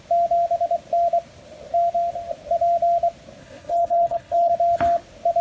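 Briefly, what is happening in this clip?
Morse code (CW) from an amateur radio contact received on the 80 m band by a Teensy Convolution SDR: a single tone near 700 Hz keyed in dots and dashes at about 20 words per minute.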